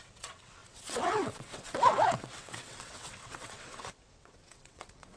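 A steel camp wood stove being handled and packed away: a few light metal clinks, then two brief squeaky scrapes about a second apart as it goes into a nylon bag.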